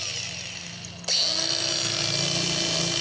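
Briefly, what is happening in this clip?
Hitachi 14.4-volt cordless angle grinder running free with no load.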